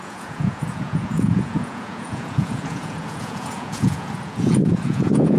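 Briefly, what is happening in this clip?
Irregular runs of low thuds from footsteps on grass and dry fallen leaves, with light rustling of the leaves between them.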